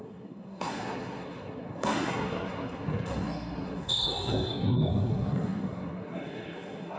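Badminton rackets striking a shuttlecock in a rally: three sharp cracks a second or two apart, with lighter clicks between, echoing in a large hall, the third followed by a high ringing tone. A dull thud of a footfall on the wooden court comes about a second after the last strike.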